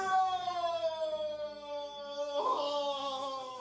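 A man's long drawn-out wail in two held cries, each sliding slowly down in pitch; the second starts a little before three seconds in.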